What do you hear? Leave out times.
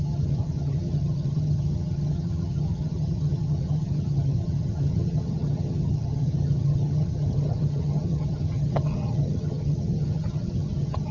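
A steady low rumble.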